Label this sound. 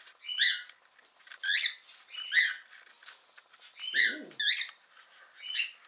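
cockatiel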